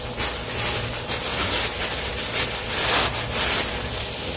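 Irregular rustling and handling noises of microphone accessories and their packaging being unpacked, in short bursts every half second or so, over a steady low hum.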